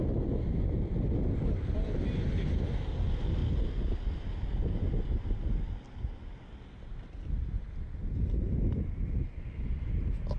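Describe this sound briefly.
Strong wind buffeting the camera microphone.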